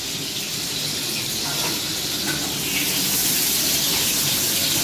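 Pointed gourds (potol) frying in oil in a wok on a gas stove, sizzling as a spatula stirs them. The sizzle grows brighter about three seconds in, over a steady low hum.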